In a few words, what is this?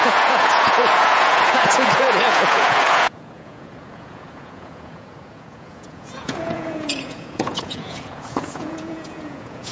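tennis ball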